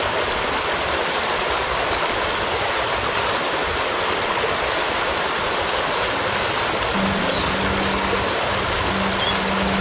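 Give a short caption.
Stream water rushing steadily over a shallow rocky riffle.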